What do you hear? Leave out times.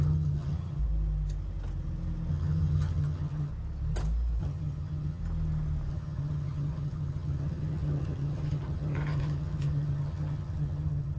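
4x4 vehicle's engine running with a low rumble that swells and eases as the throttle changes, with a few sharp knocks.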